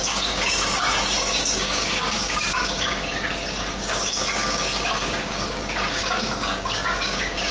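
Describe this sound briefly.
Pre-mixed blue coolant poured through a hose into the reservoir of a PC water-cooling loop, trickling and splashing in an irregular patter of small drips.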